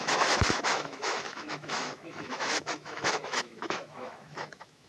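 Pencil scratching across squared paper in quick, irregular strokes, with one sharp tap about half a second in; the strokes come thick at first and grow sparser toward the end.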